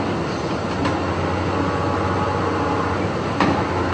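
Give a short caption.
Construction machinery running steadily with a low engine hum.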